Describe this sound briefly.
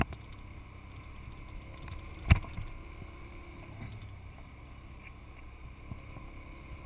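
Yamaha Vino 125 scooter engine running steadily while riding over a rocky dirt road.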